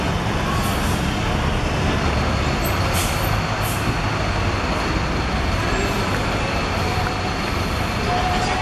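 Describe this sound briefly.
Diesel bus engines running and manoeuvring.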